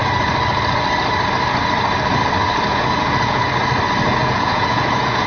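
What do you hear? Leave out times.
Milling machine spindle running with a steady high whine while an 8 mm ball-nose end mill cuts a groove around a small round part as the rotary table is turned by hand. The cut is going easily.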